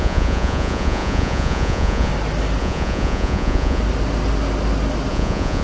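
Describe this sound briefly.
Steady noise aboard a car ferry under way: a constant low engine rumble under a wash of wind and water noise.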